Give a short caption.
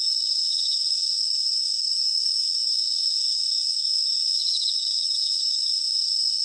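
Night chorus of singing insects: several high, steady trills ringing together without a break.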